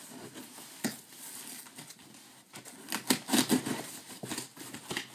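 Knife slicing through packing tape on a cardboard box: irregular scraping, crackling tape and small clicks of the blade on cardboard, with louder strokes from about three seconds in.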